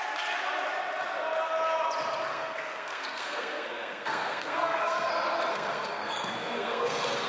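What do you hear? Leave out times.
Basketball bouncing on a wooden indoor court during play, with players' voices calling out and talking, echoing around a large gym hall.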